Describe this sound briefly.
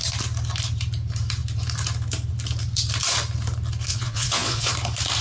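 Foil Pokémon TCG Generations booster pack being torn open and crinkled.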